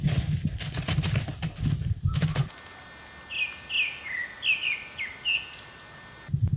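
A low rumble with a run of sharp knocks and rustles, then, after a sudden change, a small bird giving about seven short, falling chirps over two seconds against quiet woodland; the rumble comes back near the end.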